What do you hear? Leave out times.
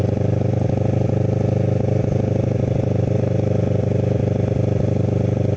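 Kawasaki Ninja 650R's parallel-twin engine running at low road speed, heard from the rider's seat.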